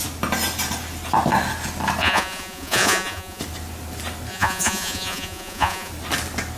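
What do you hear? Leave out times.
Santoku knife chopping yellow squash into half moons on a wooden cutting board. The blade strikes the board in sharp single knocks, mostly in groups of two or three.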